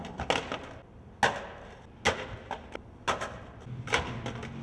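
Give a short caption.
A skateboard's deck and trucks clacking and slapping on concrete.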